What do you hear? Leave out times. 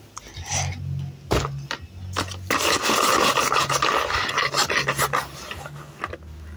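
Toys being handled and pushed over a fabric bedspread: rustling and scraping.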